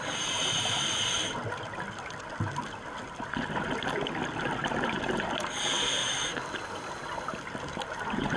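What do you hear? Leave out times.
A scuba regulator breathing underwater, heard through the camera's housing.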